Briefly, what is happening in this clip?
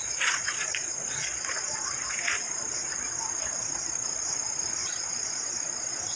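Crickets and other insects singing in a steady, high-pitched chorus with a fast pulse. A few short sharp snaps or ticks stand out over it.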